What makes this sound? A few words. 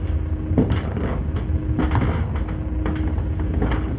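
footsteps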